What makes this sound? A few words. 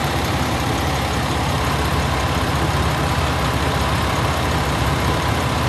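diesel railcar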